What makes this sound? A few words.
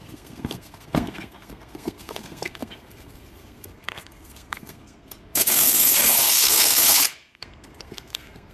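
power ratchet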